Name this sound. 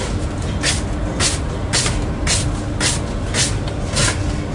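knocking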